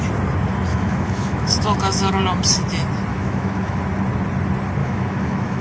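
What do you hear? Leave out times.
Steady road and engine noise inside a car's cabin at motorway speed: a low drone with tyre rumble.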